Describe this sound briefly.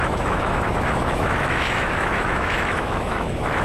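Wind and rolling-tyre noise picked up by a bicycle-mounted GoPro's microphone while riding: a steady low rush whose upper hiss swells and fades unevenly.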